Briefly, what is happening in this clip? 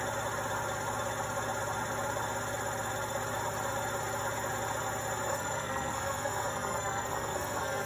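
Indesit front-loading washing machine running with a steady, unchanging hum and whir.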